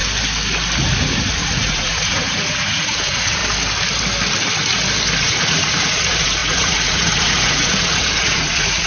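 Water wall fountain: three spouts pouring steadily into a tiled basin, with water spilling over a scupper into a lower pool, giving a constant splashing and trickling.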